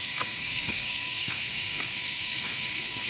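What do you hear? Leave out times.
Steady high-pitched hiss of an insect chorus from the roadside jungle, with a faint thin whine running through it and a few soft scattered clicks.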